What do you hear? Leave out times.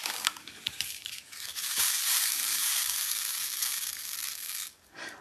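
Small diamond-painting drills poured from a plastic bag into a plastic sorting tray, clicking as they land.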